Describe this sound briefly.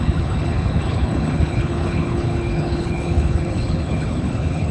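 Distant 81 class diesel-electric locomotives hauling a freight train toward the listener, a steady low engine drone with a faint tone held throughout.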